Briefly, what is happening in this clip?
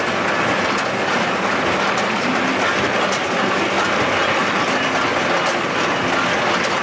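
John Deere 7530 tractor's six-cylinder diesel running steadily under load, driving a Claas Quadrant 2100 square baler whose pick-up, feeder and plunger keep up a continuous mechanical clatter of fine clicks and rattles as it packs haylage into bales.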